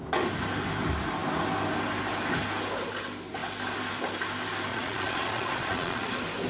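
Front-loading washing machine mid-wash: water starts rushing into the drum suddenly about half a second in and keeps running steadily. Under it the soapy load of Birkenstock sandals sloshes and thuds as the drum turns.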